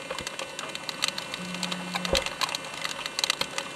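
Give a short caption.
Water drops from rain and sea spray hitting the camera, heard as a dense, irregular crackle of small clicks.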